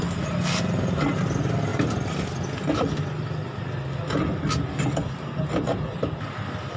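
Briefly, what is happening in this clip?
An engine running steadily, with scattered metal clicks and knocks from hand tools.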